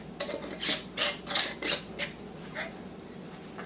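Metal canning band being screwed onto a glass pint mason jar over its lid: a quick run of short scraping clicks of the metal threads turning on the glass for about two seconds, then only a couple of faint ones. The band is turned to fingertip-tight before the jar goes into the water bath.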